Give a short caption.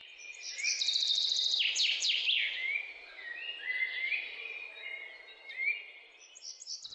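Songbirds singing.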